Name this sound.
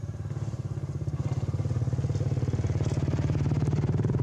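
engine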